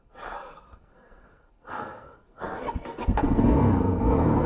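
Suzuki DR-Z400S single-cylinder engine being restarted about three seconds in, catching and running steadily. Before it, a couple of heavy breaths from the rider.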